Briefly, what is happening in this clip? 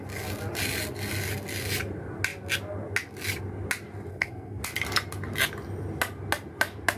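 Hollow plastic toy fruits and vegetables clattering against each other and a plastic basket.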